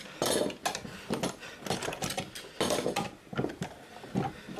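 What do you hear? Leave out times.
Metal bar clamps being unscrewed and pulled off a glued wooden guitar blank: the screws turning and the clamp bars and jaws clanking and rattling, in a string of irregular knocks.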